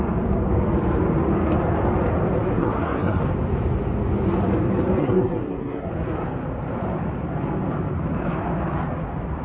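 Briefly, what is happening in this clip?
Jet engines of a Sukhoi twin-engine fighter flying a display pass overhead, making a continuous loud jet noise.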